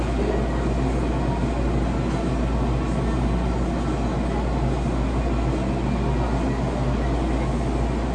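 Steady low hum and hiss of room background noise, even throughout, with no distinct sounds standing out.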